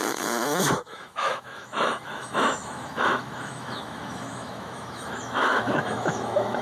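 A person blowing mock mouth-to-mouth breaths: first a wavering blown sound about a second long, then a run of short puffs about every half second, with one louder puff near the end.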